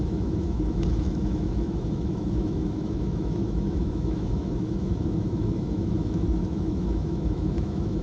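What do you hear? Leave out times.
Steady cabin noise of a Boeing 737-500 taxiing after landing, heard from a window seat over the wing: its CFM56 engines running at idle under a low, even rumble from the wheels on the taxiway.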